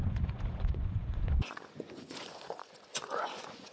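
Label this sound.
post-hole digger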